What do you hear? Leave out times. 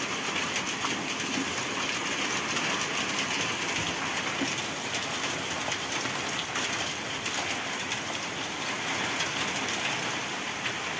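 Heavy rain mixed with centimetre-sized hail pelting the ground and yard clutter in a dense, steady downpour.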